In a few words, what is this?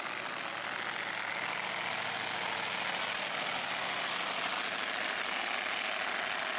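vehicle engine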